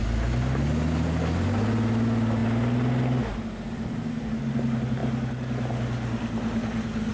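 Isuzu Trooper's engine running under load on a dirt 4x4 trail: the revs rise for a few seconds, drop sharply about halfway through as the throttle comes off, then hold steady at lower revs.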